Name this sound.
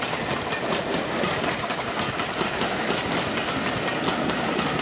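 steam train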